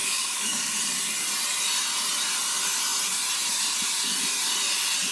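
Shop vacuum running steadily as its hose nozzle sucks up rubber dust from the freshly buffed area inside a tire, cleaning the surface before patch cement goes on.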